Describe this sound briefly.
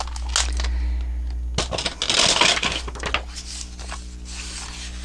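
Paper being handled on a work surface.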